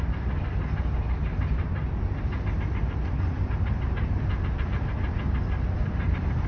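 Steady low rumble with a dense, fine crackling patter of water on the pool surface, around a swimming polar bear cub.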